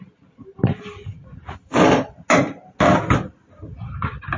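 Steel spoon scraping and knocking against a steel plate and steel kadai as mashed boiled potatoes are pushed into the pan and stirred: a handful of separate scrapes and clinks, the loudest near the end.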